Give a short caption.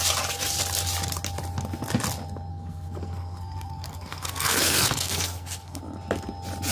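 Paper release backing from self-adhesive vinyl floor tiles crinkling, rustling and peeling in repeated bursts as it is handled and rubbed over the tile.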